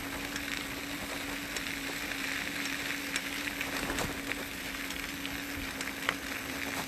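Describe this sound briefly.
Electric bike motor whining steadily under way.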